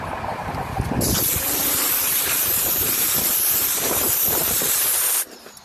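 Electric pressure washer gun spraying a high-pressure jet of water: a loud, steady hiss that starts suddenly about a second in and cuts off sharply about four seconds later as the trigger is released.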